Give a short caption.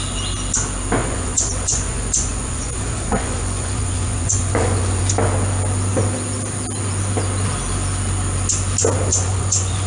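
Insect and bird chorus: a steady high-pitched insect buzz throughout.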